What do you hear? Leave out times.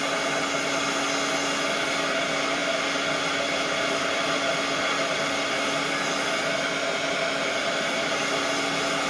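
Handheld craft heat tool (embossing heat gun) running steadily with a constant fan hum, blowing hot air to dry Mod Podge on a decoupaged napkin.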